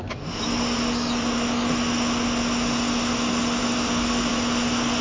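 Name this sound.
hot air station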